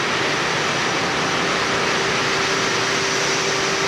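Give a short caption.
Ship's engine-room machinery running: a loud, steady roar with a constant hum over it, unchanging throughout.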